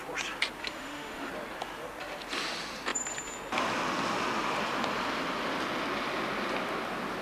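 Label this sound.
street ambience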